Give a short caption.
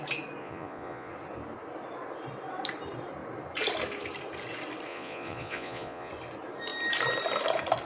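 Water pouring and splashing into a stainless steel pot from a small pump's plastic outlet tube, a steady splash that swells louder several times.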